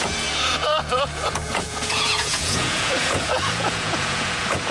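A car engine running, with scattered knocks and clicks and a short wavering high tone about a second in.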